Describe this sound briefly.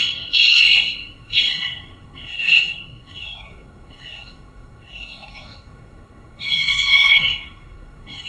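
Red fox mating call.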